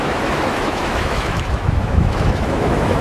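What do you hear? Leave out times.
Small Baltic Sea waves breaking and washing in over a stony beach of pebbles and boulders.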